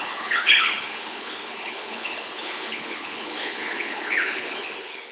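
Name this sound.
bird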